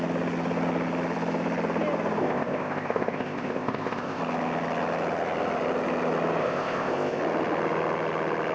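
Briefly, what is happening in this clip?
Robinson R22 helicopter's piston engine and two-blade rotor running as it lifts off and flies away: a steady hum with several engine tones over a rushing noise.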